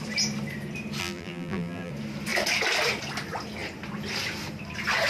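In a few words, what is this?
water splashing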